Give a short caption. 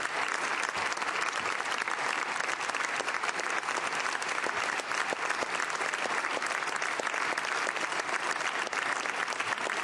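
Audience applauding, a dense, unbroken clapping that holds at a steady level throughout.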